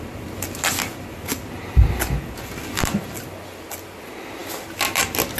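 Handling noise from wrapping a tennis overgrip around the butt end of a hockey stick to build the knob: scattered soft clicks and rustles, a dull knock about two seconds in and a sharp click about a second later, the loudest sound.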